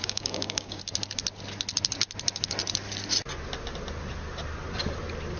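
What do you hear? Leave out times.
Rapid run of light taps on an aluminium beer can as a knife point is knocked through it with a piece of wood to punch air-ventilation holes.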